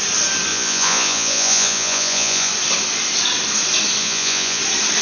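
Steady hiss of classroom room noise with faint, indistinct voices underneath.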